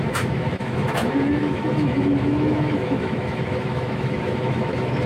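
Sewing machine running with a steady motor hum, with two sharp clicks about half a second and a second in.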